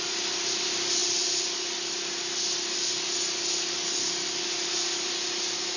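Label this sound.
spray gun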